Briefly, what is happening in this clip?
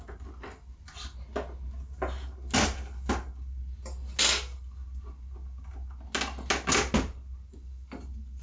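Plastic clips of an iBook G3 Clamshell's display bezel clicking and snapping as the bezel is pried off the lid. Irregular sharp clicks throughout.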